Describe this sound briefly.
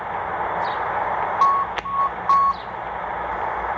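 M12 number station sending Morse code, received in upper sideband on a portable shortwave receiver: a single mid-pitched tone keyed in groups of dots and dashes with short pauses between groups. Underneath runs a steady hiss of shortwave static with frequent sharp crackles.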